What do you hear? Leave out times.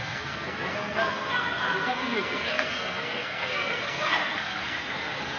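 Voices calling out across a large echoing sports hall, with occasional thuds of the ball struck by power wheelchairs.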